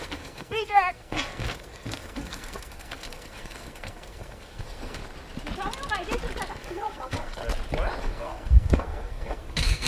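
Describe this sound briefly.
Mountain bike ridden down a rough dirt trail, heard from a helmet-mounted camera.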